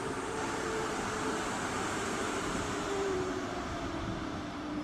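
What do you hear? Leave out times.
South Western Railway Class 450 Desiro electric multiple unit moving along the platform.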